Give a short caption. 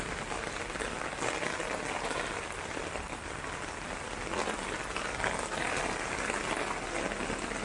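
Steady rain falling, a dense hiss made of many small drop hits, holding even throughout.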